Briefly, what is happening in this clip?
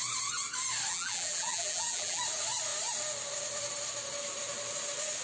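Air escaping from an inflated latex balloon through its pinched, stretched neck.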